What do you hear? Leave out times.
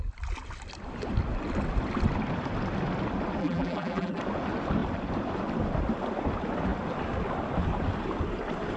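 A few canoe paddle strokes splash in the water.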